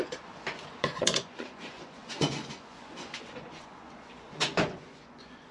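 Irregular knocks and clatters of tools and objects being handled and set down on a workbench, about half a dozen over six seconds, the loudest about four and a half seconds in.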